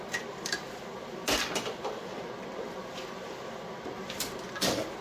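A handful of light, sharp clicks and knocks from handling wiring and its plastic loom in a truck's engine bay; the two loudest come about a second in and near the end.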